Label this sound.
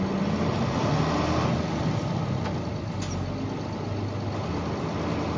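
bus engine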